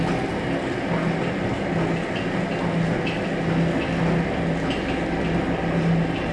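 Tilting wet grinder running: a steady low motor hum with the stone rollers grinding wet batter in the turning stainless steel drum, giving a continuous wet swishing.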